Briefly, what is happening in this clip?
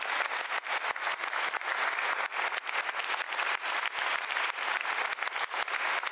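Audience applause: many hands clapping together, dense and steady.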